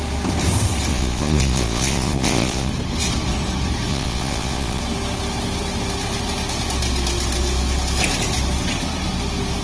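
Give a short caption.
Diesel engine of a Peterbilt 320 automated side-loader garbage truck idling steadily. Over it come the knocks of the automated arm lifting and dumping recycling carts and short hisses of the air brakes as the truck creeps forward and stops.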